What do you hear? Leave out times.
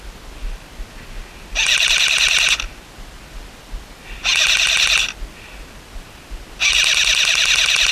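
Airsoft rifle firing five full-auto bursts of rapid, evenly spaced clicks.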